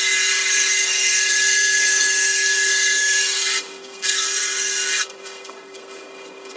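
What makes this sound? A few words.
hair clippers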